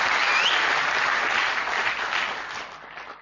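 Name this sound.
audience applause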